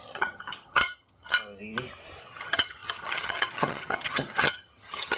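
Metal valve-train parts of a 1981 Honda GL1100 Gold Wing engine clinking and clattering as the assembly is pulled off the cylinder head and handled: a string of sharp clinks and knocks, some briefly ringing.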